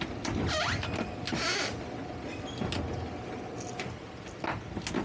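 Twin outboard motors idling with a steady low hum while the boat works against a dock piling, with repeated knocks and clunks of hull, gear and deck fittings and a few short squeaks.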